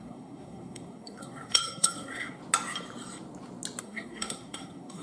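Metal spoon clinking and scraping against a bowl of chili: a few sharp, ringing clinks about two seconds in, then lighter taps as the spoon scoops.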